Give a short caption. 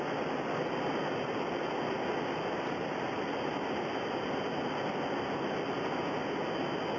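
Quest Kodiak's PT6A turboprop engine and propeller running steadily, heard inside the cockpit as a loud, even cabin drone while the plane descends on approach.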